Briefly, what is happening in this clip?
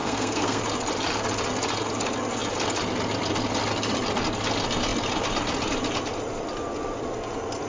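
Walk-behind stump grinder running, its toothed cutter wheel chewing into a tree stump: a steady engine hum under a dense, rapid crackle of wood being chipped.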